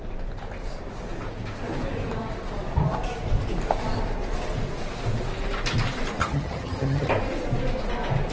Oxford Brookes University, Gypsy Lane, Oxford - Brookes Library Study Space
Short 10-minute meditation in the study area of Brookes library. (Spaced pair of Sennheiser 8020s with SD MixPre6)